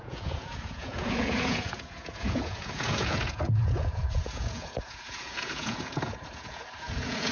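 Sea water sloshing against a small fishing boat's hull, swelling and fading every couple of seconds, with a few knocks on the boat, the loudest a thump a little under four seconds in.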